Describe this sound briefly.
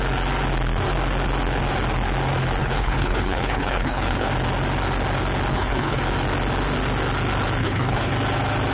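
1987 BMW R80RT's air-cooled flat-twin engine running under way, loud and steady, mixed with heavy wind noise.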